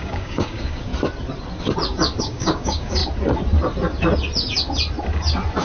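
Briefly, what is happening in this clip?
Cleaver chopping tomatoes on a wooden chopping block: sharp single chops at an uneven pace.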